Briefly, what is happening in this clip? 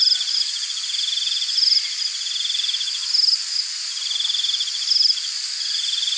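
Chorus of insects.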